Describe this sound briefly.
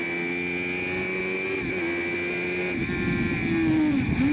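Spire GT3 sports racing car's engine heard from inside the cockpit at racing speed. It pulls up in pitch through the gears and drops sharply at each shift, several times, and falls away under braking for the corners before picking up again.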